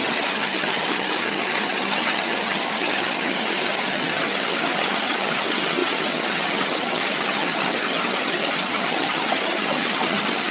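Small rocky creek running, a steady rush of water over stones.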